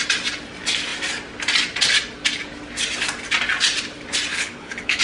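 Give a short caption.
Paper cupcake liners being peeled off a stack and set down: a quick, irregular run of short crisp rustles and light taps.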